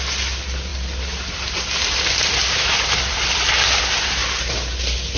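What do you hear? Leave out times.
Machete chopping sugarcane stalks near the ground: irregular sharp chops, with the rustle of cane leaves being pushed aside and falling.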